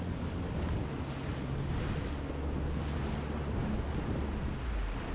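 Wind buffeting the microphone over a steady rush of sea water.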